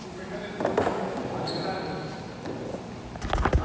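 Basketball bouncing on a hardwood gym floor in a large echoing hall: a single bounce about a second in, then several quick, loud bounces near the end.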